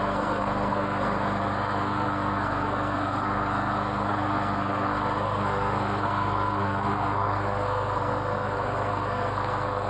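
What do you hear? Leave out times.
Troy-Bilt TB230 21-inch walk-behind mower's Briggs & Stratton engine running steadily at full speed while mowing grass.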